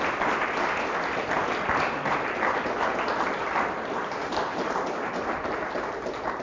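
Audience applauding: dense, steady clapping from a seated crowd that tapers off at the very end.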